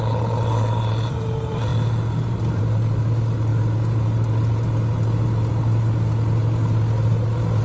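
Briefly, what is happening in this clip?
New Holland combine harvester's diesel engine running steadily under load while it harvests rice, a continuous low drone with the clatter of the threshing machinery over it.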